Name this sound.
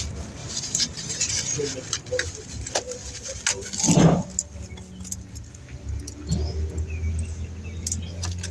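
metal hardware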